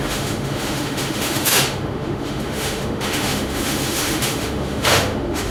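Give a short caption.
Clear plastic garment packaging crinkling and rustling as clothes are taken out and unwrapped, in about ten scattered sharp crackles.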